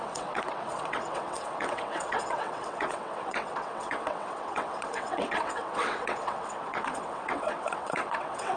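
Table tennis rally: the ball clicking sharply on the table and the paddles in a steady back-and-forth, about one hit every half second.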